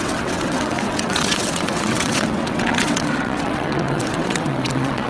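Thin plastic carrier bag crinkling and rustling as it is handled, in quick irregular crackles, over a steady low hum.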